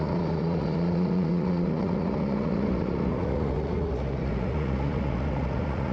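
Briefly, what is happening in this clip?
MAN LE 280B 4x4 truck's diesel engine running steadily on the road.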